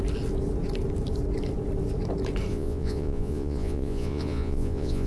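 Close wet clicks and smacks of a dog licking and nibbling at its fur, over a steady low hum.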